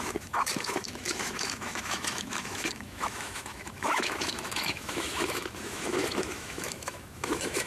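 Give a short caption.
Handling noise of kit being packed into a waxed canvas haversack: an irregular run of rustling, scraping and small knocks as canvas and nylon pouches and tools are moved and pushed in.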